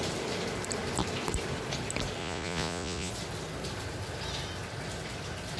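Kitten mewing faintly, with a few sharp clicks and knocks about a half to two and a half seconds in as the phone is handled, over a steady background hiss.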